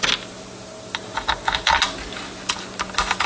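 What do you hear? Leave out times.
Irregular small clicks and taps of a screwdriver and small screws on the metal motor bracket of a NuTone door chime base, as the Telechron clock motor is screwed back in place.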